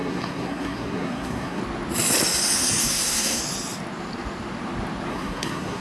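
A loud slurp of noodles drawn into the mouth, a hissing rush lasting about two seconds midway, with faint wet mouth clicks from chewing before and after.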